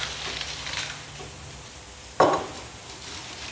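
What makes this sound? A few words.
shavings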